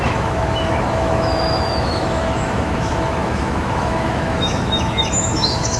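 Birds chirping over a steady low rumble with a faint steady hum, the departing diesel freight train heard in the distance. There is a short high bird note about one and a half seconds in and a run of quick chirps near the end.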